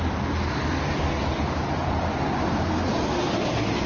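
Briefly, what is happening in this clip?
Road traffic: cars driving by on a city street.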